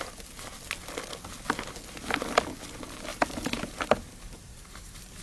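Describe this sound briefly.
Dried heart-shaped blocks of Chalkness gym chalk, set from chalk and water, being crushed and crumbled: an irregular run of crisp crunches and crackles, with a few louder snaps.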